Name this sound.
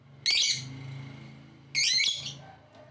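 lovebird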